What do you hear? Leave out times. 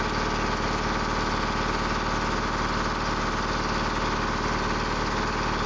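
Detroit Diesel 1-71 single-cylinder two-stroke diesel running steadily, warming up after a cold start without ether.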